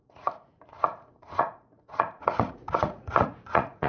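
Kitchen knife dicing a raw potato on a wooden cutting board: a run of about ten sharp knife strikes on the board, coming quicker about halfway through.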